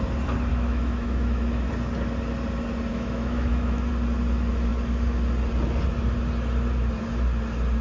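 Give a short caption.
Komatsu PC130 excavator's diesel engine idling steadily, a constant low rumble with a steady hum.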